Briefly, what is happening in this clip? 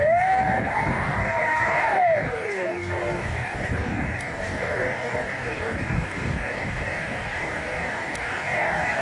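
Single-sideband receiver audio from the FO-29 satellite's downlink on a Yaesu FT-817ND: garbled voices of other stations coming through the transponder.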